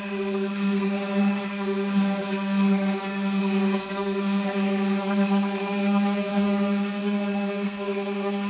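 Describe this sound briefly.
Random orbital sander running steadily on a fiberglass-and-epoxy wing patch, a constant motor hum under the hiss of the disc abrading the surface as the patch is sanded down to contour.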